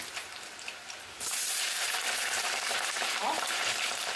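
Potatoes with ice on them frying in overheated oil: a dense crackling, spattering sizzle that jumps suddenly louder a little under one and a half seconds in.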